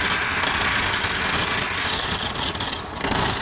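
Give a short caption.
Hand-held turning gouge cutting a spinning wooden blank on a homemade lathe: a continuous scraping hiss of shavings being peeled off, broken by several brief gaps as the tool eases off the wood, over the lathe's running motor.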